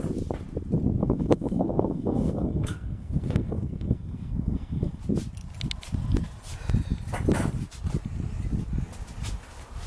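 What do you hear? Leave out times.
Irregular knocks, thumps and rustling of items being moved about inside a corrugated-metal storage unit, over a steady low rumble.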